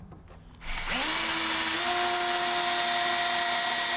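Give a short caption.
Bosch 12V multi-head drill/driver (GSR12V-140FC) driving a long wood screw into lumber.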